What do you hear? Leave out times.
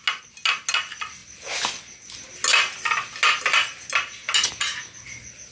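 Metal spoon scraping and clinking against a glass plate as farofa and ribs are scooped up.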